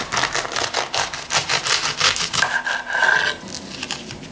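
A knife sawing back and forth through a crisp baked choux pastry shell on a wooden board: a quick run of scratchy crunching strokes, about five a second, then a sharp snap about two and a half seconds in and a short crackle as the shell comes apart.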